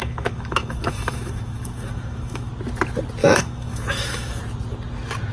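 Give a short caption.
Small plastic clicks and rattles as wiring harness connectors are handled and pushed into place in a car's centre console.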